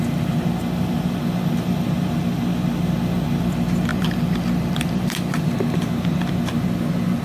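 A clear plastic keycap on an X-keys XK-80 programmable keypad being handled, making a few faint clicks and one sharp click about five seconds in, over a steady low hum.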